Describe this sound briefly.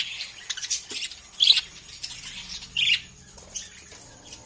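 A group of budgerigars chirping and chattering in short, high calls that come in quick, irregular succession.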